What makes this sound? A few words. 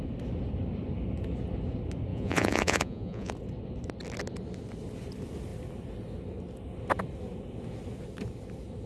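vehicle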